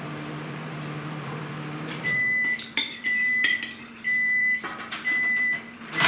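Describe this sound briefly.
Microwave oven running with a steady hum and a few light clinks.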